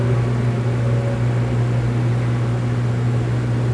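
A steady low hum over a faint even hiss, unchanging throughout, with no distinct handling or tape sounds standing out.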